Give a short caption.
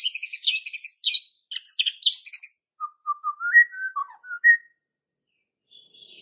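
White-rumped shama singing.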